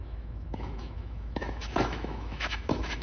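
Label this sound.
tennis ball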